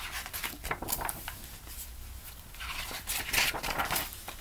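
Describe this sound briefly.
Pages of a large paperback picture book being handled and turned: a run of short paper rustles and flicks.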